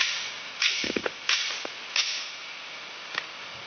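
Hammer striking the back of a hatchet driven into a log round to split firewood: sharp metal-on-metal strikes, four about two-thirds of a second apart, then a faint tap, and another loud strike right at the end.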